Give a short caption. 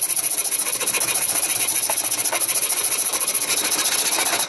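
Flat hand file rasping back and forth across a wooden handle scale clamped in a steel bench vise.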